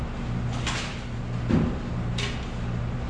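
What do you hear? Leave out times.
Boots scuffing and knocking on a metal grate step and the tractor's footboard as a man climbs up and back down, with a few short clunks, over a steady low hum.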